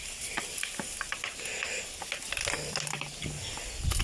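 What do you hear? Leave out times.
Soft crackle and scattered small clicks of a paper ice-cream wrapper being squeezed, with ice cream dropping into a glass jar.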